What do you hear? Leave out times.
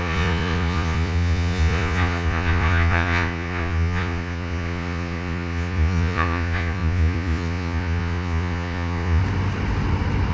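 Engine of a small wheeled construction machine running steadily and working harder several times as its arm moves, with scattered metal knocks and clatter from the bucket and arm.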